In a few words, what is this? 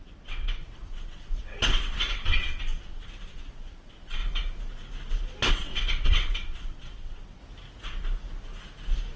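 heavy bag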